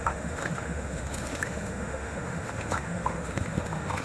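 Hands washing tomatoes, bell peppers and onions in water in a steel plate: water sloshing with scattered small splashes and knocks as the vegetables are rubbed and lifted out.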